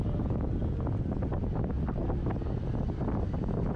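Wind buffeting the microphone at a car's side window while driving, a loud, steady rumble with road noise underneath.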